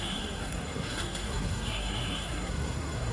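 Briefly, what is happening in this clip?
Street traffic: a steady rumble of passing vehicles.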